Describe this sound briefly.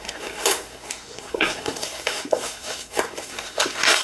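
Clear plastic blister packaging being pried and torn open by hand.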